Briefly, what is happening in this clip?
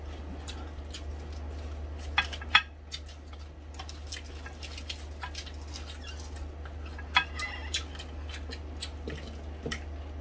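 Eating sounds close to the microphone: crisp clicks and crackles as crispy pata (deep-fried pork hock) is torn apart by hand and chewed, with a few louder clicks from the plate, over a steady low hum.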